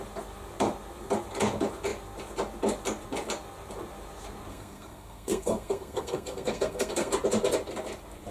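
Clicks and knocks of plastic and metal parts being handled on a washing machine under repair. A few scattered knocks come first, then a run of rapid rattling clicks lasts about three seconds.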